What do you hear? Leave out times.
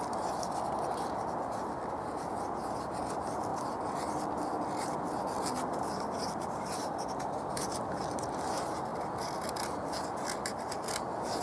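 A knife blade shaving thin curls down a split stick of wood to make a feather stick: a run of short scraping strokes over a steady background hiss.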